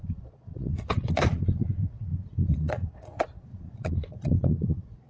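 Skateboard wheels rolling on concrete with a low rumble, broken by several sharp clacks of the board and wheels hitting the ground. The loudest clack comes about one and a half seconds in.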